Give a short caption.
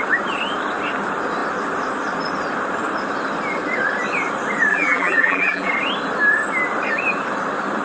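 Steady rush of Hyatung Falls, a 365-metre waterfall.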